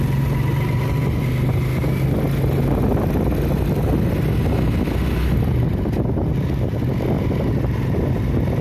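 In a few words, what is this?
motorcycle engine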